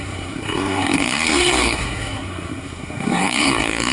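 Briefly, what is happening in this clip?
A 2004 Honda TRX450R quad's single-cylinder four-stroke engine racing on a motocross track. It revs up and falls back again and again as the throttle is worked, over a steady rush of wind and rough-ground noise.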